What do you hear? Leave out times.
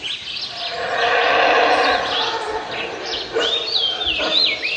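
Rainforest birds calling: scattered chirps and whistled notes.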